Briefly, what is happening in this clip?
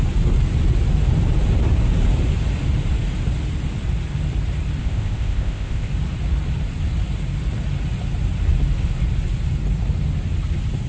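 Inside a small car's cabin while driving through heavy rain: a steady low rumble of tyres on the wet road, with the hiss of rain and spray on the roof and windscreen.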